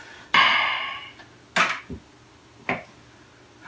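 Handling of a homemade wooden crossbow with a bow prod: a short ringing note about half a second in that dies away over about a second, then three sharp clicks or knocks.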